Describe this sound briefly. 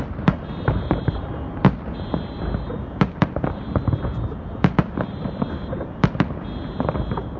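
Aerial fireworks going off in quick succession.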